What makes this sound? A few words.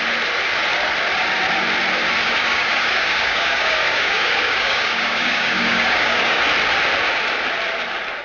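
crowd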